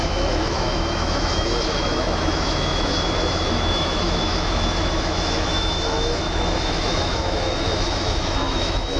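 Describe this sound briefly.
Thai long-tail boat engine running steadily under way: a loud, even drone with a strong low end. A thin high whine over it rises slowly in pitch through most of the stretch.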